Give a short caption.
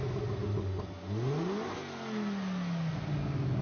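Ford Focus ST's 2.5-litre turbocharged five-cylinder engine sounding through a Cobra Sport stainless steel cat-back exhaust with resonated centre section.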